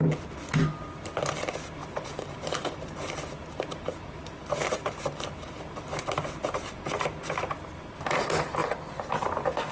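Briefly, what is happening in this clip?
Irregular light clicks and taps of chopsticks against the plastic rollers and frame of a roll sushi maker as leftover rice is picked off, with a couple of short squeaks.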